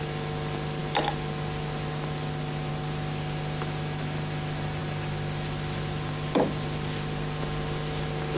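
Steady hiss and mains hum of an old VHS film soundtrack, with three short sharp knocks: about a second in, about six and a half seconds in, and near the end.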